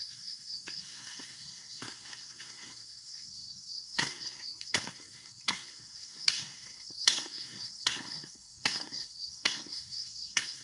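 Oil palm fresh fruit bunch being beaten by hand against the fruit heap, a sharp thud a little faster than once a second from about three and a half seconds in, knocking the loose fruitlets free. Through it an insect chirps in a fast, steady pulsing trill.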